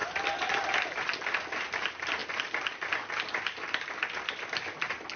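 Audience applauding, many hands clapping steadily throughout.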